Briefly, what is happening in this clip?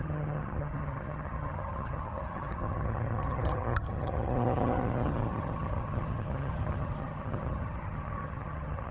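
Horn of an approaching BNSF diesel freight locomotive, a chord of several steady tones, sounded in a series of blasts; the last three go long, short, long. A steady low rumble of the oncoming train runs underneath.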